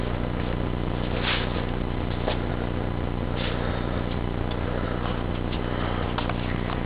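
2002 Buell Blast's 500 cc single-cylinder engine idling steadily through a large aftermarket exhaust, with a few faint clicks and rustles over it.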